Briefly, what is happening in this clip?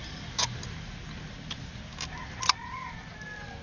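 Sharp clicks and taps of a small metal compressor part being handled and worked by hand.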